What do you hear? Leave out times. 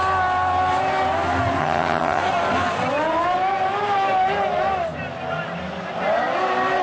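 Several speedway sidecar outfits racing, their engines revving up and down in pitch through the turns.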